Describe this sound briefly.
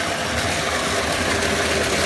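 Water gushing from a tubewell outlet into a brick irrigation channel.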